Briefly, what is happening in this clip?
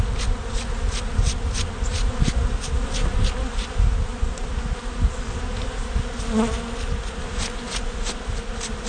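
Honeybees humming steadily over an open hive.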